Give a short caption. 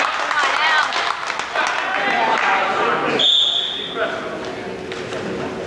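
Referee's whistle.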